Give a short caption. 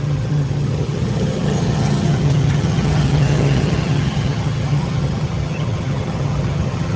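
Motorcycle riding in city traffic, heard through a helmet headset microphone: a steady low wind rumble over the bike's engine and passing cars.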